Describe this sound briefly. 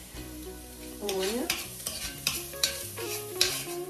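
Chopped onion and garlic sizzling in hot coconut oil in an enamelled pot, stirred with a spoon that scrapes and knocks against the pot several times.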